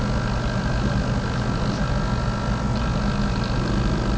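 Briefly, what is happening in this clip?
Motors of a brush-stroke painting robot humming steadily as the brush carriage moves through its strokes.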